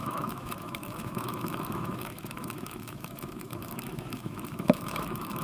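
Steady hiss of a rider sliding through deep powder snow, with one sharp knock about five seconds in.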